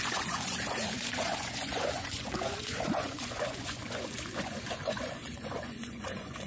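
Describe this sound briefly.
Bare feet splashing and squelching through shallow water and mud: a run of irregular wet splashes and slaps.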